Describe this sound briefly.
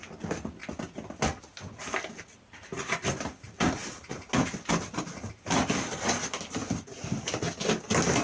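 A knife slitting the packing tape of a cardboard shipping box and the cardboard flaps being worked open: irregular scraping and rustling, with several sharp knocks.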